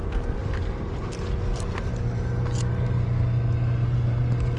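A boat engine running steadily, its low hum growing louder about two seconds in, with a few scattered sharp ticks.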